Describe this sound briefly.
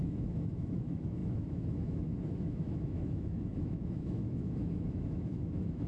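Steady cabin noise inside a Boeing 737-800 climbing after takeoff: an even, low rush of airflow and its CFM56 jet engines, with faint steady whining tones above it.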